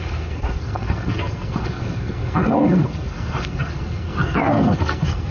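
A dog barking twice, two drawn-out barks about two seconds apart.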